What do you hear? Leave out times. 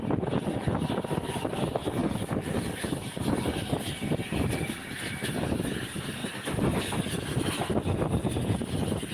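Steam train running past close by: a loud, continuous rumble and clatter of the locomotive and its wheels on the rails.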